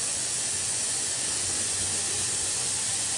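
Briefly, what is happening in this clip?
Automatic sanding machine grinding an aluminium pot: an abrasive belt pressed by a sanding head against the base of the spinning pot makes a steady high hiss.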